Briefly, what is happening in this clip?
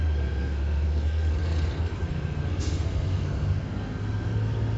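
2017 IC CE school bus heard from inside the cabin, pulling away and getting under way.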